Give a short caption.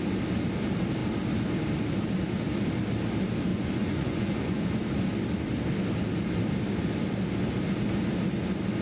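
Steady cabin rumble inside a Boeing 777-300ER taxiing, with its GE90 engines at low taxi power and the airframe rolling along the taxiway.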